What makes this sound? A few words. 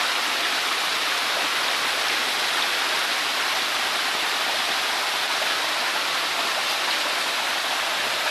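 fish splashing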